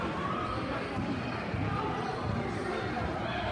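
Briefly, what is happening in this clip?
Indoor basketball game: a basketball bouncing on the gym court among players' and spectators' voices, all echoing in a large hall.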